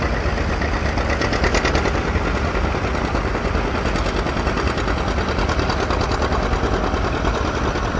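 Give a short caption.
Antique farm tractor engines running under load while pulling plows.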